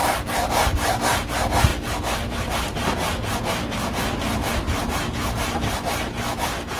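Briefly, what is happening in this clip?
Electric power tool running with a steady motor hum that sags slightly in pitch under load.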